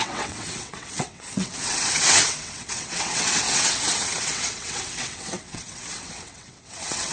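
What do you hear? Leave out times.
Tissue paper rustling and crinkling as hands dig through it inside a cardboard box, swelling and fading in waves, with a few light knocks against the cardboard.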